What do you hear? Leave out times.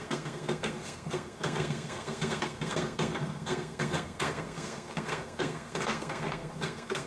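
Small metal clicks, taps and scrapes as hanging hooks and their nuts are threaded by hand into the top of an air filtration unit's cabinet, irregular throughout, with a steady low hum underneath.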